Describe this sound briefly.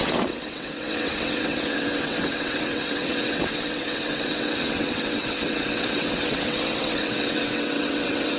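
Homemade bandsaw sawmill cutting through a frozen log: its small gasoline engine runs steadily under load over a continuous hiss of the blade and spraying sawdust.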